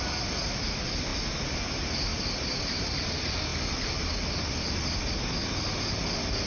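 Crickets chirping in a steady high trill that pulses evenly, over a low background hum.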